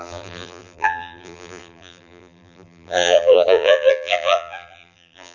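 A person laughing, a run of short laughs about two and a half seconds in, with a single sharp knock near the end.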